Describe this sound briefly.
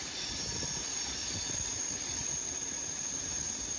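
Passenger train running along the track, the carriage wheels squealing against the rail on a curve: thin, high steady squeal tones over the rumble of the wheels.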